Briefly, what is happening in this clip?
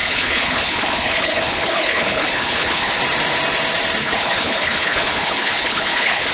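Band sawmill running steadily, its band blade sawing lengthwise through a teak log.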